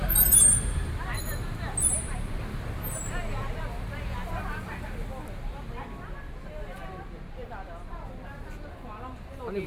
晴光商圈, Taipei - Night market
walking in the Night market, Traffic Sound, Binaural recordings, Zoom H4n+ Soundman OKM II